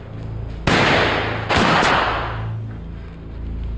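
Three pistol shots: one about a second in, then two in quick succession near the two-second mark. Each crack rings out with a long echo in a large sheet-metal workshop.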